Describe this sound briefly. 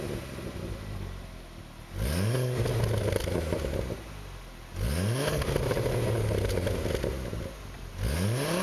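2009 Ford Focus ST's turbocharged 2.5-litre five-cylinder engine revved repeatedly at standstill through a Milltek turbo-back de-cat exhaust.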